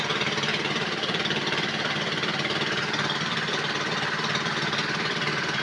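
Motor-driven chaff cutter running for green fodder: a steady machine hum with no change in pace.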